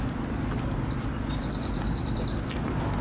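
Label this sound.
bird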